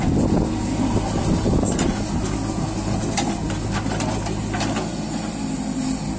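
Diesel engines of a JCB backhoe loader and a Swaraj 744 FE tractor running steadily as the backhoe swings its arm, with a few short knocks and clanks as the bucket digs earth and dumps it into the trolley.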